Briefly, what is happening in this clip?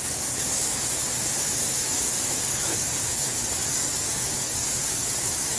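Steady high-pitched hiss with no separate events.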